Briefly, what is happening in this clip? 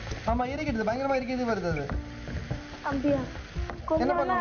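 Marinated chicken in a creamy sauce sizzling in a nonstick frying pan as it cooks through, stirred with a spatula. A louder pitched sound glides up and down over it several times.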